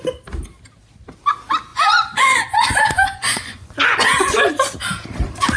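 Girls laughing in short bursts, starting about a second in and getting louder toward the end.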